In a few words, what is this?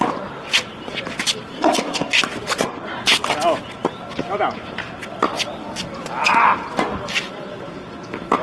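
tennis ball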